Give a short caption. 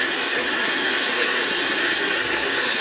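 Hydraulic pump whine of a 1/12-scale Earth Digger 4200XL RC excavator, an electric-driven pump powering its tracks and arm.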